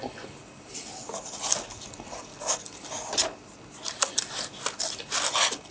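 Takeaway plates and small containers being set and shifted inside a kraft cardboard delivery box: irregular short scrapes, rustles and light knocks of cardboard and packaging.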